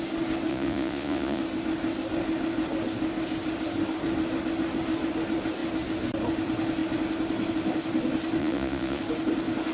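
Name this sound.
air compressor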